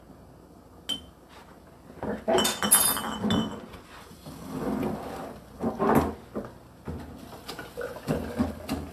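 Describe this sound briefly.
Metal ladle scraping and knocking in a stockpot and clinking on a plastic canning funnel and glass mason jars as tomato soup is ladled into jars, with metal tongs clinking in a steel saucepan.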